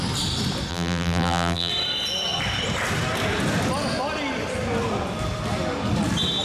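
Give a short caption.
Basketball game on a hardwood court in a large hall: the ball dribbling, sneakers squeaking on the floor, and players' voices calling out.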